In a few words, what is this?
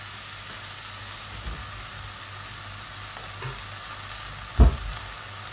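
frying food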